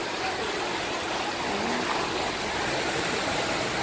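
Small sea waves washing onto a sandy beach: a steady rushing surf noise.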